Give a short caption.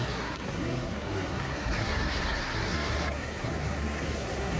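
Heavy truck's diesel engine running with a deep, steady rumble. The sound changes abruptly several times.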